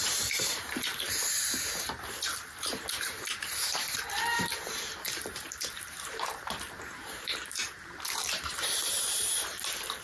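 Close-miked mukbang eating sounds: wet chewing and lip smacking, with many short sticky clicks as rice and curry are pressed and squished by hand.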